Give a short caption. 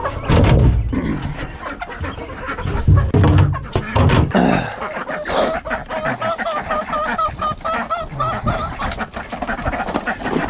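Chickens clucking and calling.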